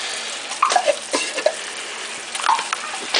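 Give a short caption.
A metal utensil scraping and clinking inside an upturned tin can, knocking thick condensed cream of mushroom soup out into a skillet, with irregular sharp clicks of metal on metal over a faint sizzle from the pan.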